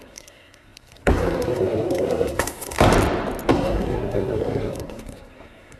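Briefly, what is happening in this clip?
Skateboard on a wooden mini ramp: again and again a sharp clack or thud as the board pops, strikes the metal coping or lands.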